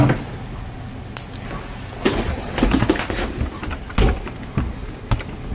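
A small screw being set into a laptop's plastic back plate and driven with a screwdriver: scattered sharp clicks and short bursts of rattling, the loudest click about three and a half seconds in.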